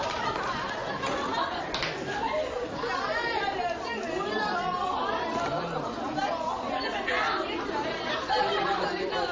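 A classroom full of students chatting over one another: a steady babble of overlapping voices.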